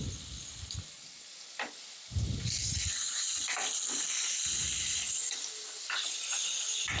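Sliced onions sizzling in hot ghee in a non-stick kadai as they are sautéed and stirred with a spatula. The sizzle grows louder about two and a half seconds in, with a few low thumps and clicks from the stirring.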